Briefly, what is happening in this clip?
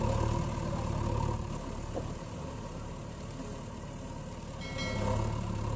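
Steady sound of a truck engine idling.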